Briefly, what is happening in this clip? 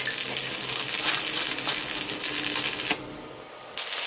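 Stick (arc) welding on steel angle iron: the electrode's arc crackles steadily.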